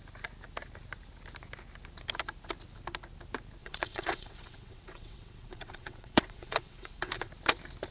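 Airsoft BBs ticking and cracking against a wooden barricade and brush: irregular sharp clicks that thicken in the middle, with several louder cracks about five and a half to seven and a half seconds in. A faint steady high whine runs underneath.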